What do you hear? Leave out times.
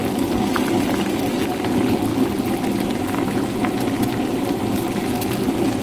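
Luffa and clam soup at a rolling boil in a steel pot: steady bubbling.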